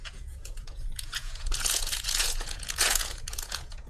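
Foil wrapper of a Panini Contenders Draft Picks basketball pack being torn open and crinkled. The crackling is loudest through the middle couple of seconds.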